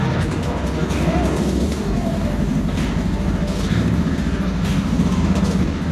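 Can-Am Defender HD9 side-by-side's V-twin engine running steadily at low revs as the machine creeps across gravel.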